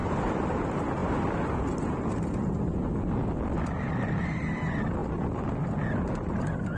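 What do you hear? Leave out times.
Riding noise from an electric bike on concrete paving.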